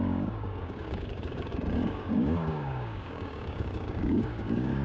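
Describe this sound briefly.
Dirt bike engine working hard up a steep, rocky trail.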